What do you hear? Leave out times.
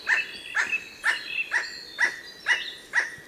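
Emerald toucanet calling.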